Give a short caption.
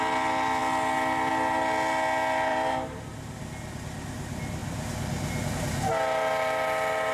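Leslie RS3L three-chime air horn on a CN GE C40-8W locomotive sounding a long blast, a short one and another long one, the crossing-signal pattern. After the horn stops, the locomotives and covered hoppers roll past with a steady rumble and the clickety-clack of wheels on the rail joints.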